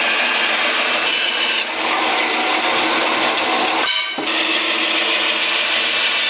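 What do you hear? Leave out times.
Bandsaw cutting a poplar board: a loud, steady sawing noise of the blade running through the wood.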